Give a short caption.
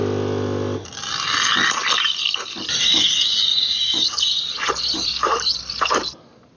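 De'Longhi espresso machine.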